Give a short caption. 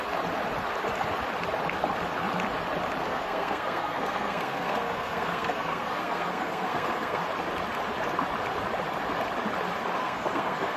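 Shallow stream running over rocks: a steady rush of water.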